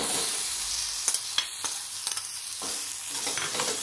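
Small stuffed brinjals sizzling in hot oil with sautéed onion and tomato in a kadai as they are tipped in and stirred, a steady frying hiss with sharp clicks and scrapes of a steel spoon against the pan.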